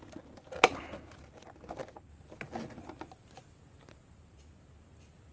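Handling noise from the plastic housing of an ultrasonic cleaner being turned over in the hands: one sharp knock about a second in, then a few light clicks and rustles that die away after about three and a half seconds.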